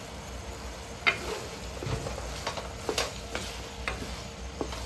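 Wooden spatula stirring chicken feet and livers in a pan of thickening adobo sauce, knocking and scraping against the pan several times from about a second in, the first knock the loudest, over a steady faint sizzle.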